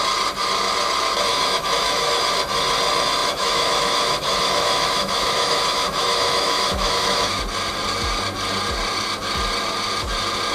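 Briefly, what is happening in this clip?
CNC bangle engraving machine running its automatic surface-mapping cycle, the probe tracing the gold bangle as it turns.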